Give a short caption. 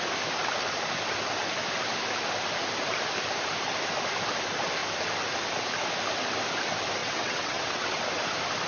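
Small mountain stream running over rocks, a steady, even rush of water.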